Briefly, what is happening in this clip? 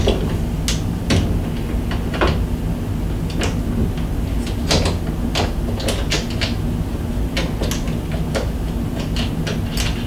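Irregular small clicks and taps of an interior door knob set being handled, the knobs and mounting screws knocking lightly as the screws are started by hand.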